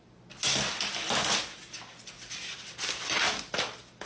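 Sheets of paper being leafed through by hand, a series of short rustling swishes.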